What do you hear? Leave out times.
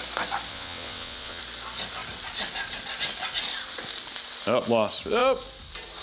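Smash burger patties sizzling on a hot electric flat-top griddle plate at about 400 degrees. A metal spatula repeatedly scrapes across the steel under a patty to lift its seared crust for the flip.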